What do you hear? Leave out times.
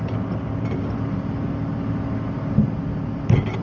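Tracked hydraulic excavator's diesel engine running steadily under load while it digs out a road shoulder.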